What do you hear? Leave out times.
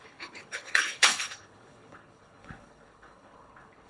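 Small scissors snipping thin tinplate cut from a spray-paint can.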